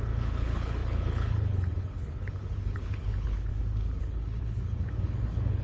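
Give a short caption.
Small motorbike engine running at low speed, with wind rumble on the microphone as it rides.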